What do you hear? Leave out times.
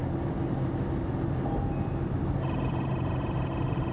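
Car driving along a highway, with a steady drone of tyre and engine noise.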